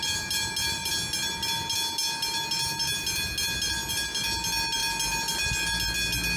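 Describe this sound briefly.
Westinghouse hybrid level-crossing bells ringing in a fast, steady beat while the crossing is activated.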